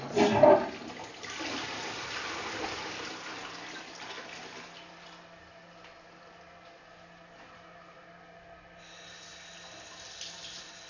Sound effects > Natural elements and explosions
Toilet flush, DR-40x